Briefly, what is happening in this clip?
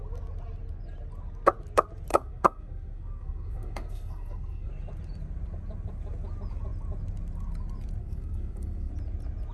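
A bird calling.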